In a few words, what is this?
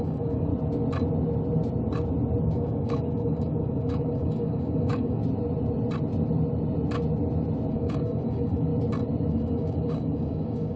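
clock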